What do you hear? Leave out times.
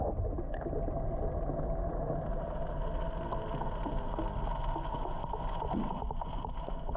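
Camera going underwater in the sea: sloshing water.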